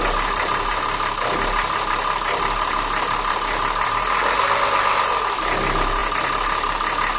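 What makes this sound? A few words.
boat engine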